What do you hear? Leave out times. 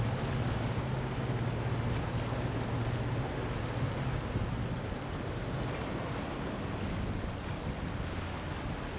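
Wind buffeting the microphone over choppy water, with waves washing.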